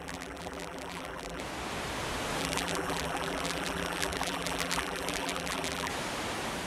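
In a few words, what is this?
wind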